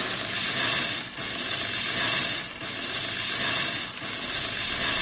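Burning dynamite fuse sizzling: a steady hiss that swells and dips every second or so and cuts off suddenly near the end.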